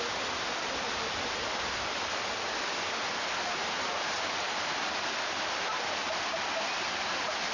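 The Bigăr waterfall's falling water rushing steadily and evenly.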